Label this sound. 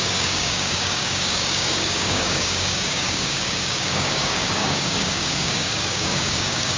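pressure washer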